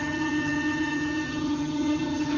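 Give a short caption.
A PADE six-axis CNC router cutting wood. The spindle whines at one steady pitch, with the hiss of the cutter milling out a hollow in a wooden chair part beneath it.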